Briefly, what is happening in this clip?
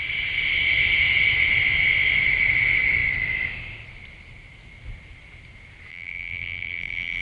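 Night insects trilling.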